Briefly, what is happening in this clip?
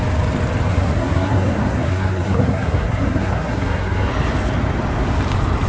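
A 2017 Chery Tiggo 2's 1.5-litre inline-four engine running steadily, with a low hum.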